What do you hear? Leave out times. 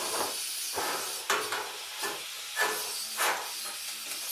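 Thin sheet-metal plates being bent and handled on a steel frame with a homemade angle-iron bending tool: irregular metallic clanks, knocks and rattles, some with a short ring from the sheet.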